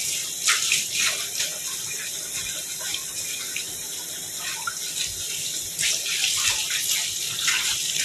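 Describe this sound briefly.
Kitchen tap running, with water splashing unevenly.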